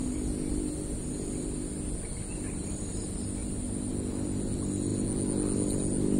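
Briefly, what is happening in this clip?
Steady high-pitched insect chorus.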